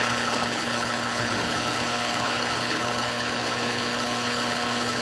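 Shoreline 600-gallon-per-hour bilge pump motor, converted into a propeller thruster, running dry in air with its leads swapped so it spins in reverse, drawing about one amp. It runs at a steady speed and cuts off abruptly at the end.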